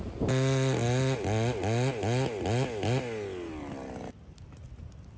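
Chainsaw started up and revved in about five quick bursts, its pitch rising and falling with the throttle, then winding down and stopping about four seconds in.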